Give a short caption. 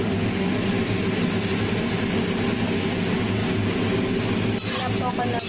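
Chopped Chinese cabbage stir-frying in a wok: a steady hiss over a constant low hum.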